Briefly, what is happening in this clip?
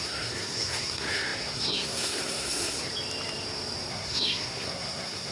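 Forest ambience: a steady high-pitched drone of insects.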